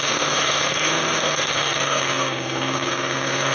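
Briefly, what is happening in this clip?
Nissan Titan's VK56DE 5.6-litre V8 running at a steady low speed, without revving, heard from under the chassis by the rear axle.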